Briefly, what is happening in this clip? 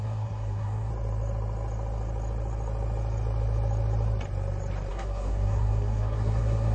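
JCB backhoe loader's diesel engine running under work as the machine drives through loose soil and pushes it with its front loader bucket.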